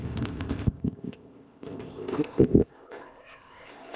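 A rubber ball thrown at the camera: a light knock about a second in, then a loud double thump of the ball striking the handheld camera a little past the middle. A short, high, wavering voice sound follows near the end.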